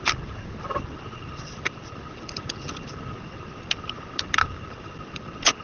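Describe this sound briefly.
Scattered sharp plastic clicks and snaps as a correction tape dispenser's plastic casing is handled and pressed shut.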